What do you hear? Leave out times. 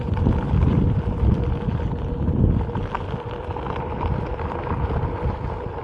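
Wind buffeting the microphone and a rough low rumble from a self-balancing one-wheel electric board rolling over gravel, with a faint steady hum underneath.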